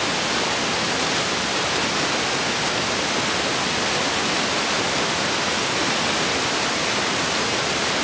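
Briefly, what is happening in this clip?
Steady, even hiss with no other sound: the background noise of a transfer of silent film footage.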